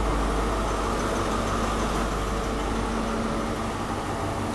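Class 43 HST diesel power car running loudly as it pulls into the platform and passes close by, a steady heavy engine rumble. The deepest part of the rumble eases about three and a half seconds in as the power car moves past and the coaches follow.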